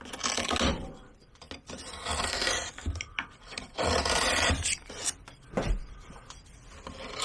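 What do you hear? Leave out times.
Hand carving gouge cutting into cottonwood bark: a series of short scraping, shaving strokes, irregularly spaced with brief pauses between them.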